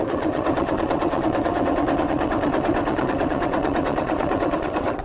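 Domestic electric sewing machine running a line of stitches along a folded fabric hem, a fast, even rhythm of needle strokes at steady speed that stops near the end.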